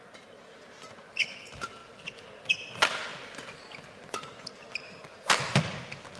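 Badminton rally: racket strings striking the shuttlecock in sharp cracks, the hardest about three and five and a half seconds in, with shoes squeaking briefly on the court mat between shots.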